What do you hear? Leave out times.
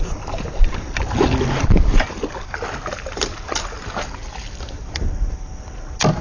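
Scattered knocks and clunks of hands and gear against a bass boat as the anglers work a hooked fish.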